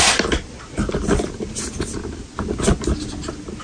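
Camera handling noise: a sharp knock just after the start, then scattered soft clicks, taps and rubbing as the camera is picked up and carried.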